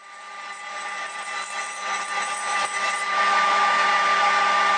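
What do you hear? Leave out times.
CNC router spindle running with a steady high whine while a 1/8 inch ball-nose bit makes a 3D finishing pass in walnut.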